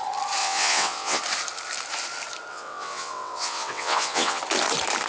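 Footsteps crunching through dry fallen leaves, loudest in a cluster near the end. Under them a faint distant siren slowly rises and falls.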